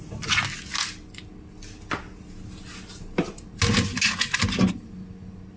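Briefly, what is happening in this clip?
Plastic food tray and lid handled inside a microwave oven: scattered plastic clicks, taps and crinkles, in short clusters.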